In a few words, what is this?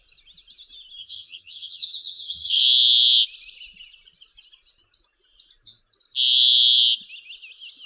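brambling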